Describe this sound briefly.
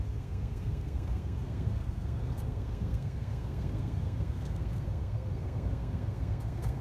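Airliner jet engines at takeoff thrust, with the wheels rumbling along the runway, heard inside the passenger cabin as a loud, steady, low rumble.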